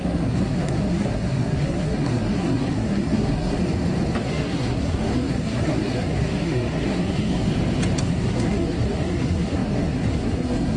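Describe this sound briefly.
Cabin noise inside an Airbus A321-200 taxiing: a steady low rumble of the idling jet engines and cabin air, with a faint steady hum and a few light clicks.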